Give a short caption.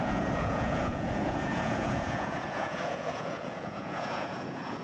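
Airbus A320-family jet airliner on landing approach with its landing gear down, its twin turbofan engines making a steady rumble with a high whine that falls slowly in pitch as it passes.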